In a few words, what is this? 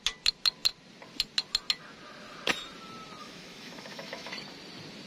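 metal tapping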